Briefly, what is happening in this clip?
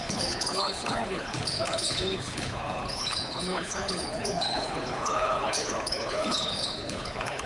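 Basketball bouncing on a hardwood gym floor as it is dribbled, with voices from the crowd and players going on throughout in the echoing gymnasium.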